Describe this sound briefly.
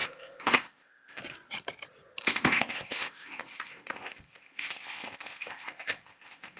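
Packing tape and cardboard on a box being cut with a utility knife and torn open: irregular rips, scrapes and sharp snaps.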